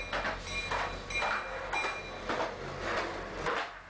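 Skateboard rolling fast over a concrete platform, its wheels clacking over the pavement joints about two to three times a second, with a sharper crack near the end as the board's tail is snapped for an ollie down the stairs.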